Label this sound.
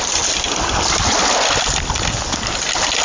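waves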